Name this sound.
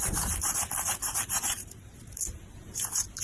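toothbrush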